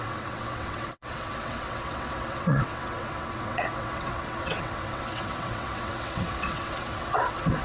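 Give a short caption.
Onion and garlic sizzling steadily in oil in a nonstick wok while they are stirred with a wooden spatula, with a few sharp knocks against the pan.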